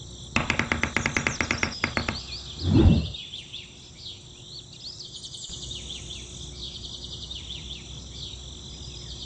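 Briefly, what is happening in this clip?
Steady chirping of birds and insects, crickets among them.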